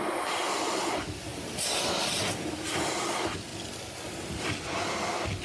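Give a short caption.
Carpet extraction wand being pushed and pulled across shag carpet, its hot-water spray and vacuum suction making a rushing noise that swells and eases with each stroke.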